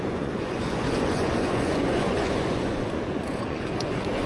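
Steady wash of surf on an open beach, mixed with wind on the microphone.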